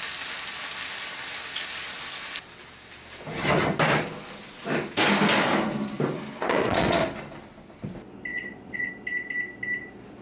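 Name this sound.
frying, oven door, microwave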